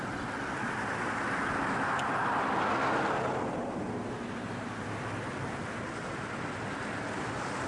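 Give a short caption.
Cars passing on a busy road: a steady rush of tyre and engine noise that swells and fades as each one goes by, with a low engine hum coming and going several times.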